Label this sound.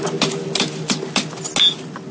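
clicks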